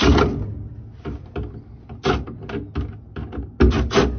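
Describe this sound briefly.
Hand work on a gas furnace's inducer assembly: separate sharp knocks and scrapes of parts being handled.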